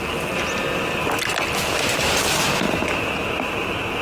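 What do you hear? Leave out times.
Night insects chirring in a steady high chorus, with a few short sharp clicks scattered through.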